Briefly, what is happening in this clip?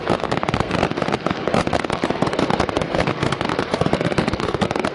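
Professional fireworks display going off in a dense, unbroken barrage of rapid bangs and crackling.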